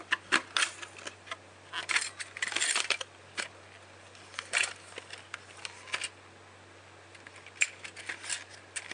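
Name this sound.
handling noise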